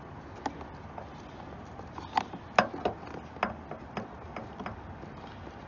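Screwdrivers prying at the plastic air-cowl trim of a 2007 Ford Fiesta: irregular sharp clicks and taps of steel tips on hard plastic as a trim piece is worked loose.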